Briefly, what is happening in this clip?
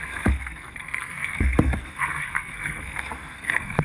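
C1 sprint canoe being paddled hard with a single-blade paddle.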